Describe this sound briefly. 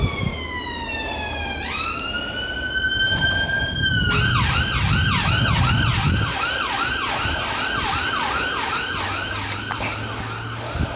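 Emergency vehicle siren sounding.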